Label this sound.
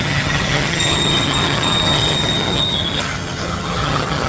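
traffic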